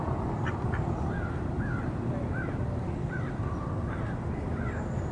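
Mallard ducks quacking: a run of about six short quacks, spaced under a second apart, starting about a second in.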